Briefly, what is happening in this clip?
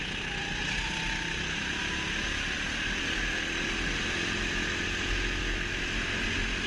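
Go-kart running at speed.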